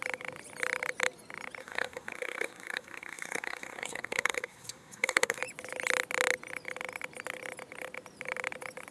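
A large knife shaving curls off a piece of jackfruit wood, in quick repeated scraping strokes that come in irregular bursts, loudest a little past halfway.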